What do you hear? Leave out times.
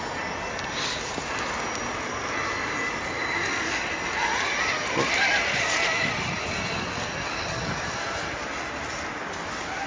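Electric motor and geared drivetrain of a scale RC crawler truck whining as it creeps over leaves and grass.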